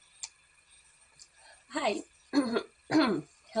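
A woman's voice: after about two seconds of near quiet, a run of short vocal sounds, then she begins speaking at the very end.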